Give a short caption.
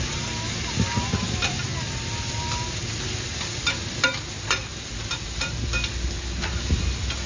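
Seafood omelettes and bean sprouts sizzling steadily in oil on a large flat griddle. Metal spatulas scrape across the griddle and clink against it, sharp clicks dotted irregularly through the sizzle.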